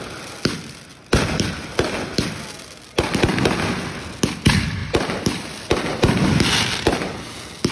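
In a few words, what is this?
fireworks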